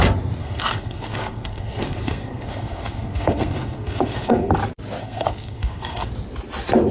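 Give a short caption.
Kitchen handling sounds: scattered knocks, clinks and scrapes of dishes and utensils.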